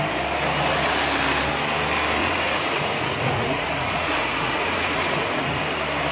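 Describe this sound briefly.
Upright bagless vacuum cleaner running steadily while it is pushed over carpet.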